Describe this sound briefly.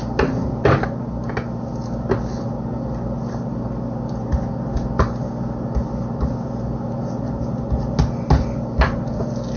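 Stainless steel rolling pin rolling out dough on a wooden cutting board, with scattered sharp clicks and knocks of the pin against the board.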